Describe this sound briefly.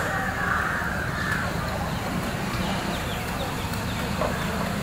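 Outdoor background noise with a low steady rumble and faint, scattered bird chirps.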